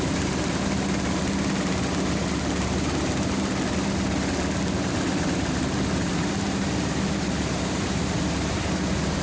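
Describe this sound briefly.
Yitai centre-line zipper needle looms running steadily: an even machine noise with a constant low hum.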